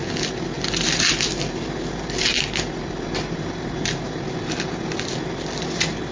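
Dry coconut husk fibres tearing and crackling as fingers pull them from the end of a whole brown coconut, in irregular short scratchy bursts, the loudest about a second in.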